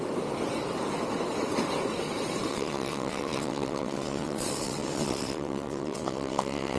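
Steady rumble of wind and sea washing against the rocks of a stone jetty.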